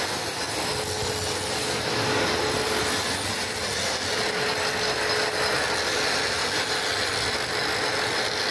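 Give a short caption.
Angle grinder with an abrasive cut-off disc cutting through steel rebar: a steady harsh grinding hiss over a constant motor whine.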